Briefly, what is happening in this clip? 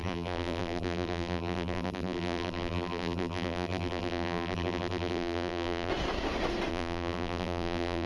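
Cars of a mixed freight train rolling steadily past, steel wheels on rail: a constant rumble with a steady hum running under it.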